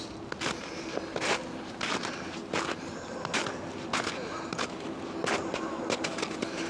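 Footsteps crunching through crusted snow: an irregular string of short, sharp crunches and snaps.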